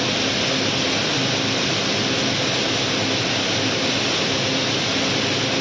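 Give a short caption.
Loose river gravel rattling and rushing continuously as a barge's cargo is unloaded, an even steady roar with a faint steady hum underneath.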